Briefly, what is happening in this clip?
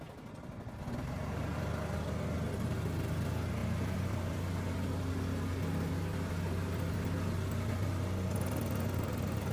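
A passenger boat's motor running under way with a steady low drone.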